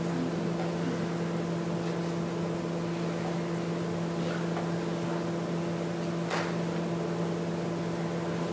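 Steady low electrical hum over faint hiss, with a single sharp click about six and a half seconds in.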